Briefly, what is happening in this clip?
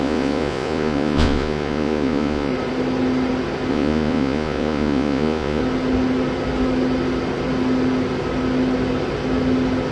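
Steady running hum inside a moving Express Intercity Premium electric train (ED250 Pendolino).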